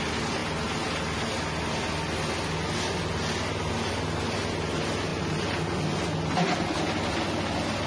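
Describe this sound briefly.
Small 6.5 hp petrol engine running steadily, belt-driving a hammer-type spice grinding mill.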